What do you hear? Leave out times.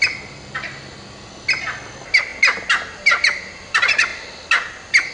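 Cheer pheasants calling: dozens of short, sharp calls in quick, irregular succession, many falling in pitch, with a steady high hiss underneath.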